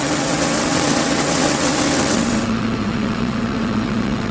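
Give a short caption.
Claas Lexion 560 combine harvester running.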